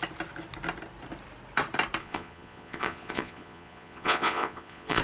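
Shrink-wrapped metal trading-card tin being handled: scattered light taps and clicks of the tin and its plastic wrap, with a sharper knock just before the end.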